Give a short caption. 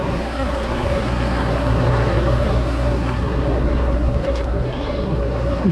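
Backhoe loader's diesel engine running at a steady idle.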